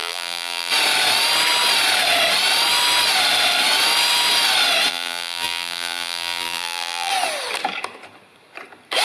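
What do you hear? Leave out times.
Ozito cordless drill boring pocket holes in plywood with a stepped bit through a Kreg pocket-hole jig. The motor whines in two long runs, its pitch wavering up and down, with a short pause between them.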